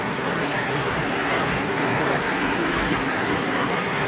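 Steady rushing background noise with a faint low hum: the room's background noise picked up by the lecturer's microphone during a pause in speech.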